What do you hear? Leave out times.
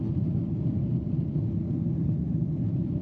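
Jet airliner engines and cabin noise heard from inside the passenger cabin as the plane taxis onto the runway.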